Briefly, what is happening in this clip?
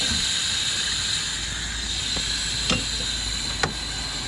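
Narrow-gauge steam locomotive standing at the platform, hissing steam steadily.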